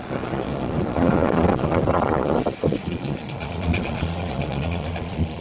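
Wildfire burning through roadside brush: a steady rushing roar of flames and wind, with crackling and popping throughout. It swells for a second or so near the middle, and a quick run of sharp crackles follows.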